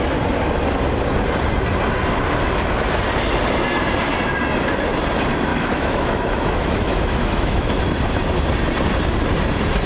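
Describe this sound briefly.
A CN freight train passing close by.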